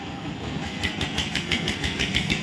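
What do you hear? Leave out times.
A motor vehicle's engine running close by with a steady pulsing rumble. A rapid ticking rattle comes and goes a few times over it.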